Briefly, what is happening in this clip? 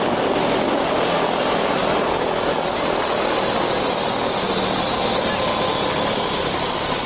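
Helicopter running on the ground close by, a steady rotor and engine noise with a high turbine whine.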